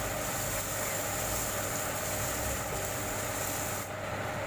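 Minced garlic sizzling in a little oil in a wok as it fries toward golden brown: a steady hiss, whose higher part thins out about four seconds in.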